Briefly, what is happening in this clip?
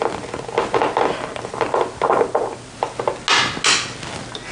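Glass ink bottle and its metal cap being handled and the cap unscrewed: a run of small clicks and taps.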